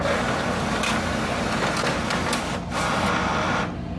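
Canon MAXIFY GX6021 scanner running a scan, drawing the page through its automatic document feeder. A steady mechanical whirr starts just after the beginning, with several sharp clicks along the way and a brief dip in the middle, and it stops just before the end.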